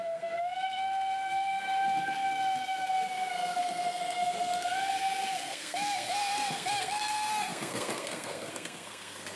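Steam locomotive whistle: one long blast of about five seconds, then a string of short, wavering toots, over a steady hiss.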